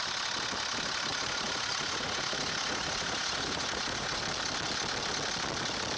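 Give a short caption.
International DT466 inline-six diesel idling steadily with a diesel clatter.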